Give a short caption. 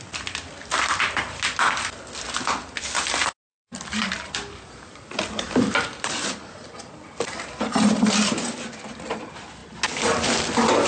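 Irregular metal clanks and knocks with rustling, as junk is shifted about and an old stainless steel kitchen sink is pulled out and handled.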